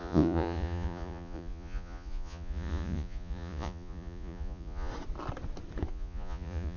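Tarot cards being drawn out of upright decks standing in a box: irregular scraping and rubbing of card against card, with a few short clicks.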